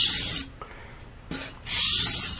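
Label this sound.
knife sharpening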